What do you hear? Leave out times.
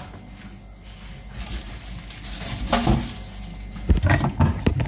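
Kitchen clatter: a seasoning shaker and other containers knocking against a stainless steel pot, a handful of sharp knocks spread through.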